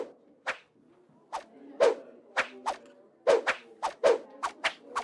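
Repeated short, sharp dog-like barks, about fifteen of them, coming faster and faster.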